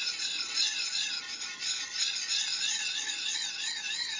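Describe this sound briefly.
Steel blade of a vintage cleaver being honed with a round handheld sharpening stone.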